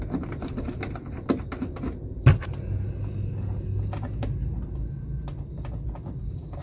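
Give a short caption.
Scattered light clicks and rattles of parts being handled.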